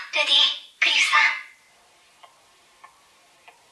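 A short line of anime character dialogue, faint and in Japanese, lasting under two seconds, followed by near silence with a few faint clicks.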